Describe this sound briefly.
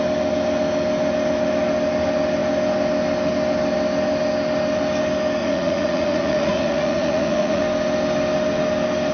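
Laser cutter running as its head traces out a sheet of phone back film: a steady machine hum with a constant whine.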